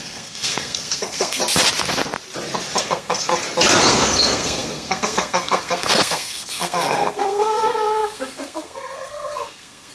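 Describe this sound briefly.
A flock of hens, mostly laced Wyandottes, clucking.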